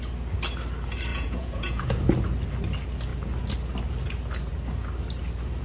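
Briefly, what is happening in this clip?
Close-miked chewing, with scattered sharp clicks and scrapes of forks against plates.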